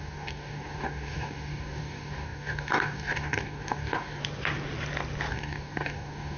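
A plastic spoon scraping and clicking against a foil tin as chocolate lava cake is scooped out, with a handful of sharp clicks between about two and a half and four and a half seconds in, the first the loudest. Faint chewing and mouth sounds run alongside.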